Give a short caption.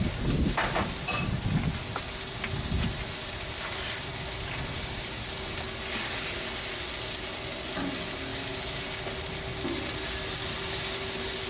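Food sizzling on a flat-top griddle: a steady frying hiss with a few sharp clicks and knocks scattered through.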